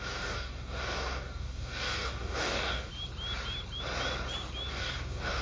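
A small bird's run of about eight short rising chirps in the middle, over a rhythmic rushing noise that comes about twice a second and a steady low hum.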